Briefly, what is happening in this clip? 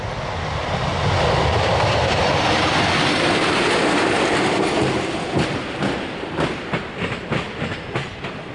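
Regional passenger train passing over the crossing.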